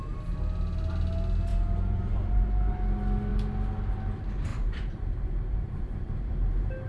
driving in an old east german tram with modern announcement system
soundmap d: social ambiences/ listen to the people - in & outdoor nearfield recordings